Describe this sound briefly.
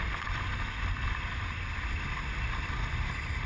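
Steady rush of wind on the microphone of a moving Honda VTR1000 motorcycle, with the bike's V-twin engine running underneath as it cruises.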